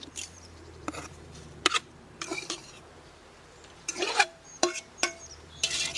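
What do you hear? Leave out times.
Blackened metal cooking pot clinking and knocking as boiled leaves are tipped and shaken out of it onto a plastic plate. A string of irregular knocks with brief metallic rings.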